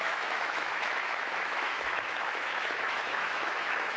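An audience of many people applauding steadily.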